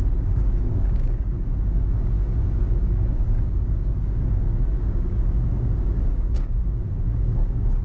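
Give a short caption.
Car on the move.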